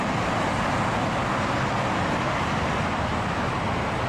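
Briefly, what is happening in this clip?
Steady road traffic on a multi-lane road: cars, trucks and a bus driving past with a continuous hum of engines and tyres.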